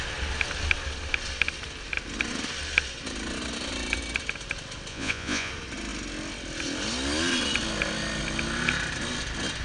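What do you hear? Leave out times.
Yamaha YZ125 two-stroke dirt bike engine revving up and easing off again and again while riding.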